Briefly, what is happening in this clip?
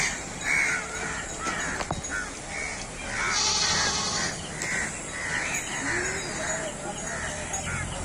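Crows cawing over and over.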